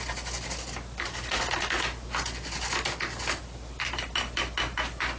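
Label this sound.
pencil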